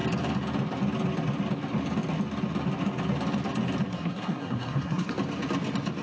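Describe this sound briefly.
Tahitian percussion orchestra playing a fast, dense, unbroken drum rhythm on wooden slit drums and barrel drums, the strikes so rapid they run together into a continuous rattle.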